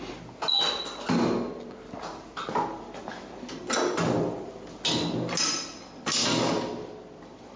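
Pec-deck machine clanking: a series of sharp metal knocks, some ringing briefly, as its arms and weight stack are moved.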